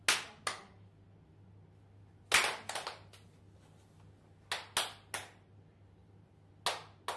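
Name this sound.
claps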